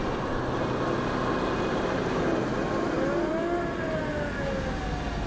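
Vintage fire truck driving past with its siren giving a rising then slowly falling wail about halfway through, over the steady engine and tyre noise of classic cars passing close by.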